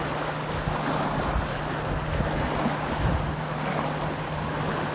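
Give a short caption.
Small waves lapping on a river shore, with wind buffeting the microphone.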